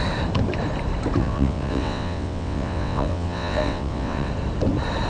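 Calm water lapping softly against the side of a drifting boat, with small splashes, plus a faint high whine that comes and goes.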